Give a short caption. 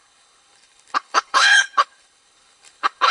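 Red junglefowl hen calling for a rooster.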